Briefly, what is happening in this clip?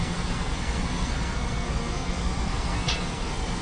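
Steady, loud running of ship engine-room machinery, a constant hum and rumble. A few brief clinks of hand tools on the motor.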